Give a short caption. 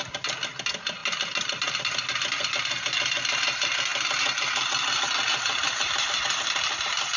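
Early Schoenner vertical toy steam engine running and driving a tin toy by a string belt.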